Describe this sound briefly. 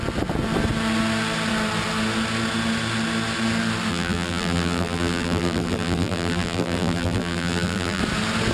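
Multirotor drone's electric motors and propellers running with a steady buzzing whine whose pitch wavers slightly as it holds and adjusts its flight.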